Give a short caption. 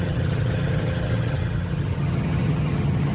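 Jabiru J170 light aircraft's four-cylinder engine and propeller droning steadily in cruise, heard from inside the cockpit.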